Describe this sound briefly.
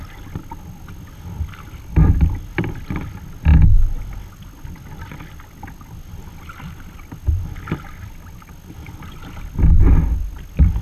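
Sea kayak being paddled across calm water.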